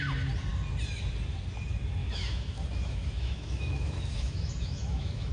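Outdoor ambience: a continuous low rumble of wind on the microphone, with scattered high chirping calls, several sweeping quickly downward in pitch, near the start, about two and a half seconds in, and again near the end.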